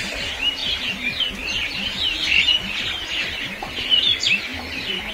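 Small birds chirping: many short, quick high calls overlapping one another, fairly faint.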